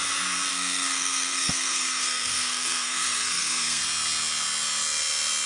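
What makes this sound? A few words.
disc sander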